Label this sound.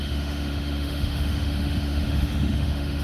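motor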